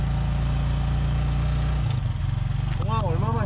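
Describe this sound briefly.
Motorcycle engine of a passenger tricycle (motorcycle with sidecar), heard from inside the cab, running with a steady low drone.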